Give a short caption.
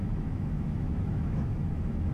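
Steady low rumble inside an Airbus A320's cockpit as the airliner rolls along the runway after landing and slows toward the runway end.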